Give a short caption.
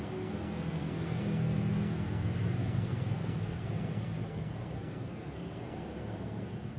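Motor vehicle noise: a steady low rumble that swells and fades several times as vehicles go by.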